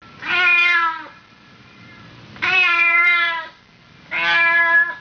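Domestic cat meowing: three long, drawn-out meows of about a second each, a little over a second apart.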